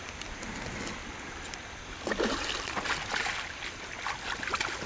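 Water sloshing and splashing around a kayak as a hooked fish is played alongside. There is a splash a little over two seconds in and a single sharp knock just after it.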